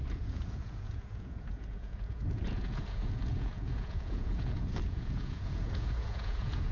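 Wind buffeting a GoPro action camera's microphone during a bicycle ride, a steady low rumble mixed with tyre noise from the path, with a few short sharp ticks.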